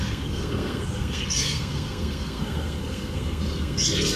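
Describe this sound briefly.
Water churned and splashed in a plastic tray by a small battery-powered motor held at the surface, coming in hissing bursts.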